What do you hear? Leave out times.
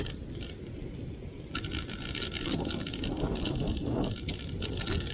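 Riding a bicycle on a paved street: a steady low rumble of wind on the microphone and tyres on asphalt.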